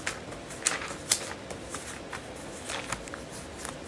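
Thin Bible pages being turned and flicked by hand: a string of short, irregular papery rustles and flicks.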